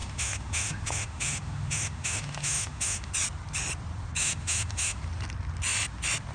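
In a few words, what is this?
spray can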